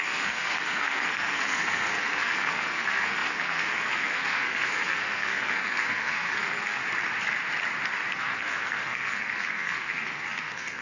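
Large audience applauding, a steady dense clapping that dies away near the end.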